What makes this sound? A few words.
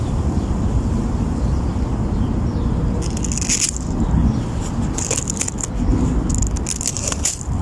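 leaves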